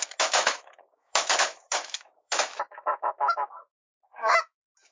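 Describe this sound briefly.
A flock of geese honking overhead.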